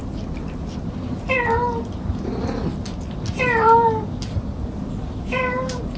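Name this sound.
cat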